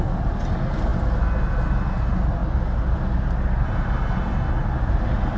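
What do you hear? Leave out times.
Steady low rumble of a car heard from inside its cabin.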